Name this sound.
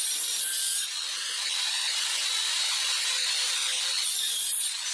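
power saw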